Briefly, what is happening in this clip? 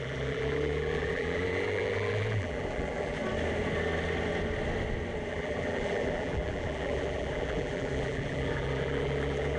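Motorcycle engine running under way at moderate revs.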